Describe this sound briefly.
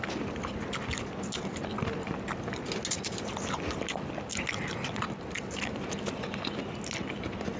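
A person biting into and chewing whole boiled eggs coated in masala spice: soft, wet chewing broken by many short, sharp mouth clicks that come irregularly.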